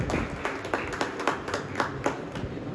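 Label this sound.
clapping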